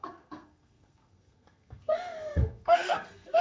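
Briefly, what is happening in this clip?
Two girls laughing.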